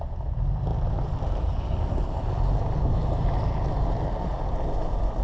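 SUV engine and driving noise heard from inside the cabin while driving on an ice-race course: a steady low rumble that slowly grows louder, then eases slightly near the end.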